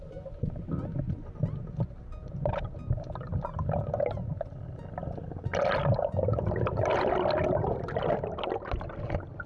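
Underwater sound of a spearfisher's dive: water gurgling and sloshing around the camera, with scattered clicks, and a louder stretch of bubbling noise from about five and a half seconds in.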